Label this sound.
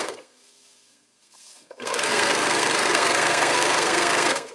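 sewing machine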